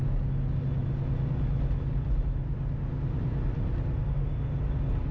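Semi truck cruising at steady speed: a low, even diesel engine drone with road and tyre rumble.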